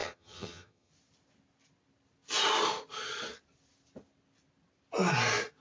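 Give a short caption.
A man's forceful breathing through barbell squat reps.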